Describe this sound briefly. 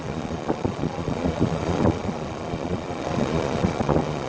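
Outdoor unit of a 2012 Rheem 4-ton heat pump running in cooling mode.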